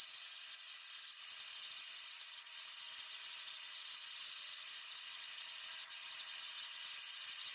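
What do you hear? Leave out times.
Axminster HBS250N bandsaw running and cutting a curved shape out of a wooden board: a steady hiss of blade and sawing.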